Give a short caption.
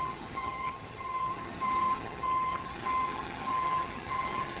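Volvo garbage truck reversing.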